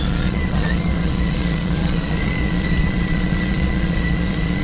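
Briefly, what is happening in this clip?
Fishing boat's engine running steadily with an unchanging hum.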